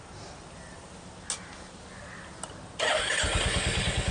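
A switch clicks once about one and a half seconds in. About three seconds in, the 2024 Royal Enfield Classic 350's 349 cc air-cooled, fuel-injected single-cylinder engine is started and settles straight into an idle with an even, rapid beat.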